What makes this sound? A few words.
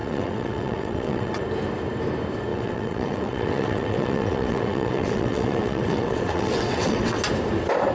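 metal parts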